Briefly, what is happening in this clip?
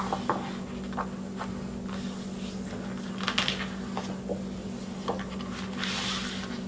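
Paper and cardboard record packaging being handled by hand: a large printed insert and the LP jacket rustle and slide against each other and the table.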